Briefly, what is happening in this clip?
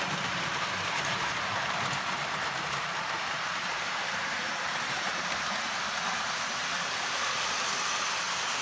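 00 gauge model trains running on the layout's track.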